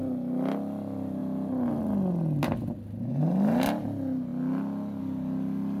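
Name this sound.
car exhaust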